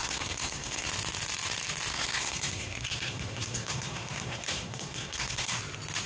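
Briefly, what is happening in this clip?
Cinnamon, poppy seeds and fennel seeds frying in a little hot ghee in a pan.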